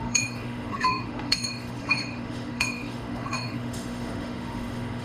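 Metal fork clinking against a ceramic bowl of squeezed lemon juice while lemon seeds are fished out: about seven light, ringing taps, irregularly spaced, stopping about three seconds in.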